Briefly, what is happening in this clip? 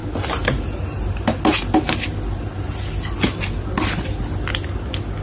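Sporadic light clicks and taps from hands handling a smartphone and its small parts during reassembly, about half a dozen sharp ones spread out, over a faint steady hum.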